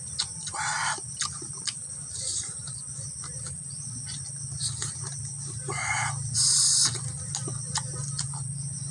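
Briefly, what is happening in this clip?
Small mouth and finger clicks of someone eating by hand.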